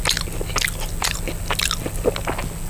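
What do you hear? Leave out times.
Close-miked eating: biting and chewing of fried fritters and soft khichuri.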